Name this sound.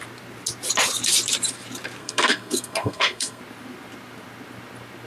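laptop case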